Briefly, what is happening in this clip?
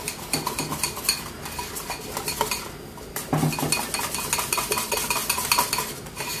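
A small metal utensil beating flour and water together in a small ceramic bowl, clinking rapidly against the bowl in two stretches with a short pause in between.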